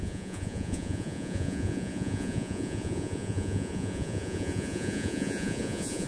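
Passenger railway coaches rolling past close by as the train moves off, a steady rumble of steel wheels on the rails with a few faint clicks, growing a little louder about one and a half seconds in.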